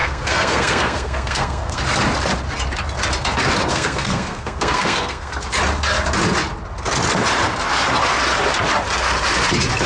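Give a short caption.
Continuous rustling and crackling of dry brush and ground debris being disturbed.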